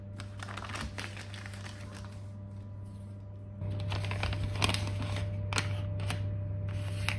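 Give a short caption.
Foil butter wrapper crinkling and rustling as a block of butter is unwrapped by hand, after a few light clicks.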